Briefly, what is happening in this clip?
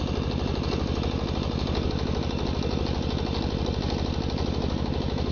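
A small engine running steadily.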